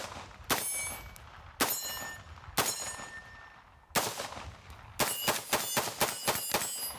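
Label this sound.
gunshots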